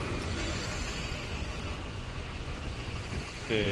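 Steady city road traffic noise: a continuous wash of engine and tyre sound from vehicles passing along the road.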